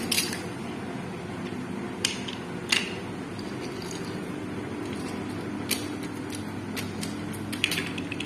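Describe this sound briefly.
Scattered light clicks and taps of plastic toy train wagons and a small Thomas engine being picked up and set down on plastic track, over a faint steady background hum.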